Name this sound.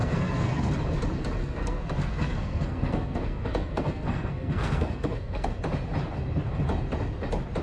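train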